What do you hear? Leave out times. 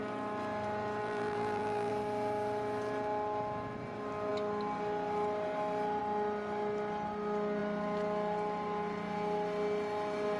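Grab dredger's crane machinery running steadily while the grab bucket is held aloft, a constant drone with a fixed-pitch whine over it.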